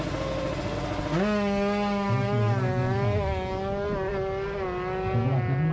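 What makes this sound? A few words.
motorcycle engine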